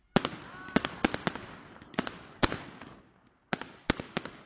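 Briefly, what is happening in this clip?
Fireworks display: aerial shells bursting.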